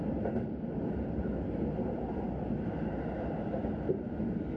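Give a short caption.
Sanyo Electric Railway train running, heard from inside the car: a steady rumble of wheels on rails with scattered clacks from the rail joints.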